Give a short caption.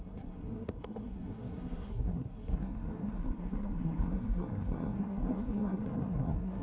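Wind buffeting the microphone of a bike-mounted action camera as a road cyclist rides fast in a bunch: a steady low rush.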